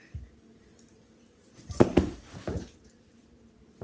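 A child's body and feet hitting the floor in a ball-standing attempt: one soft thump early, then a quick cluster of four or so knocks and thumps about two seconds in, the first the loudest.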